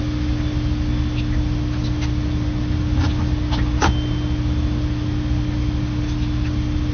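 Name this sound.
hum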